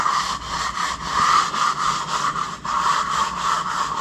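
A gloved hand scrubbing the cast-iron T-slot table of a South Bend milling machine with an abrasive pad, in quick uneven back-and-forth strokes. It is a scratchy rubbing that cleans grime and surface rust off the table.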